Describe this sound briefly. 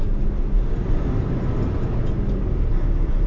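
Semi truck's diesel engine running, heard inside the cab while the truck is driven slowly.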